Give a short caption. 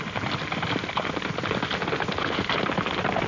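Hoofbeats of several galloping horses on dry ground, a rapid, irregular patter that starts faint and grows steadily louder as the riders approach.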